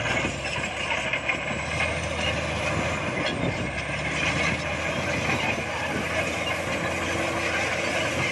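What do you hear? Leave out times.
Shantui SD22 crawler bulldozer's diesel engine running steadily under load as the dozer pushes soil and rock.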